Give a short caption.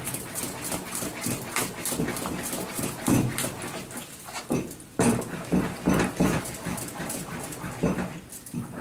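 Wooden spoon stirring thick chocolate pudding in a saucepan: a steady run of faint, wet scraping strokes against the pan.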